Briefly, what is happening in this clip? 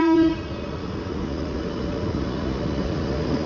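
Indian Railways WAP-7 electric locomotive and its coaches rumbling steadily as the train pulls out of the station.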